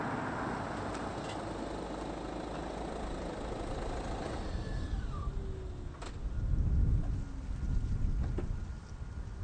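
A Citroen Grand C4 Picasso with the 1.6 BlueHDi four-cylinder diesel approaching and slowing to a stop, its tyre and engine noise fading over the first half. A low rumble follows while it stands, with a click near the end as the driver's door opens.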